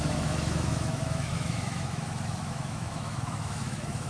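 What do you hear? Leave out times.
Steady low rumble of a motor vehicle engine running.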